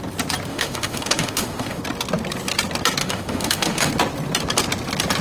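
Ride-on toy tractor rolling along a paved path: its hard plastic wheels give irregular clicks and crackles over grit, over a faint steady hum from its drive.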